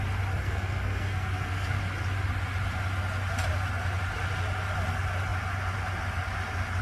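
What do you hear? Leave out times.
Komatsu crawler bulldozer's diesel engine running steadily with a deep, even drone.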